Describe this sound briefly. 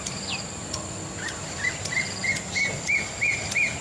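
Wild birds calling over a steady high insect drone.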